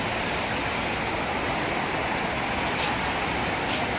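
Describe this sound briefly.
A river in flood rushing past, its muddy floodwater running high and fast. It makes a steady, even rushing sound.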